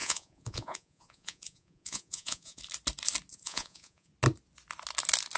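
Foil wrapper of a trading-card pack crinkling in bursts as it is handled and cut open with scissors, with a few sharp clicks between.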